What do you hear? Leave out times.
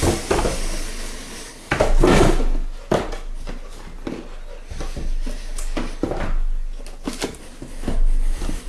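Cardboard trading-card hobby boxes being picked up, slid and set down on a table one after another: a string of light knocks and handling noises.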